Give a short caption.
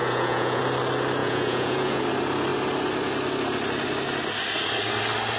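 Diesel engines of two loaded Scania and Volvo semi-trucks at full throttle in a drag race.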